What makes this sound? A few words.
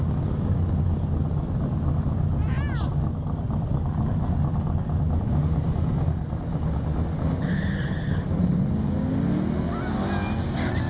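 car engine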